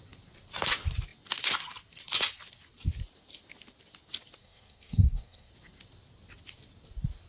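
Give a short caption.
Glossy slime worked by hand, stretched, squeezed and pulled apart, making sticky tearing and squishing sounds in irregular bursts with quiet pauses between.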